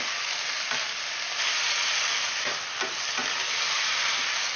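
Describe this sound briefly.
Pork and Brussels sprouts sizzling in a nonstick wok while a wooden spatula stirs them, with a few knocks of the spatula against the pan.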